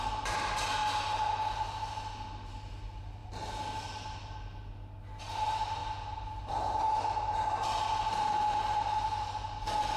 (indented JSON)
{
  "title": "Rijeka, Riteh.uniri, DIN, Cofffe Reverb Room",
  "date": "2011-05-24 20:18:00",
  "latitude": "45.34",
  "longitude": "14.43",
  "altitude": "77",
  "timezone": "CET"
}